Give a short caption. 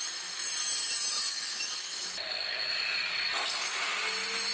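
A steady rushing hiss.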